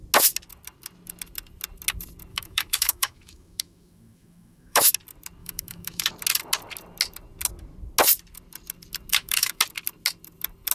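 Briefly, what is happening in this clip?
Irregular sharp clicks and quick clusters of ticks from a custom HM1000X PCP air rifle being cocked and fired over a chronograph that has a printer.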